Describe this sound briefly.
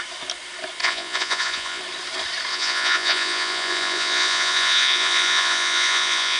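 A few sharp knocks and clicks as skis come off the chairlift onto the unloading ramp.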